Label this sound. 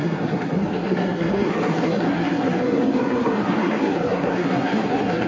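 freight train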